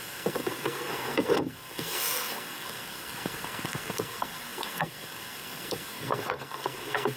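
Car interior trim being handled: a string of sharp clicks and knocks from the glove box, a round chrome air vent's adjuster tab and the centre-console armrest lid. There is a short rushing sound about one and a half seconds in.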